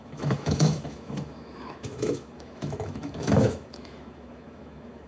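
Plastic hand soap pump bottles clacking and knocking against each other as they are shifted around in a cardboard box: a handful of sharp clicks, the loudest a little before three and a half seconds in.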